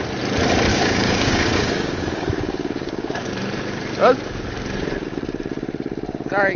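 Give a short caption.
Small go-kart engine running and revving while the live-axle kart spins donuts on pavement, with its tyres scrubbing and dragging.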